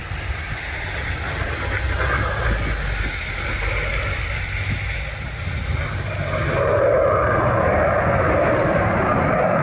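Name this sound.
aircraft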